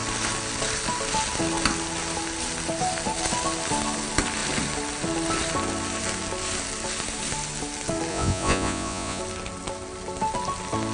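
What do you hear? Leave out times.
Beef fillet and sliced mushrooms sizzling in an oiled frying pan as they are stirred.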